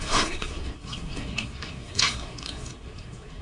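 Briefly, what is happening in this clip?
Close-up eating sounds of chicken noodles and meatballs: wet chewing and lip smacking in irregular short bursts, with occasional light clicks of chopsticks against a stainless steel bowl.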